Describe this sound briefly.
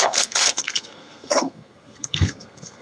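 Baseball trading cards flipped through by hand.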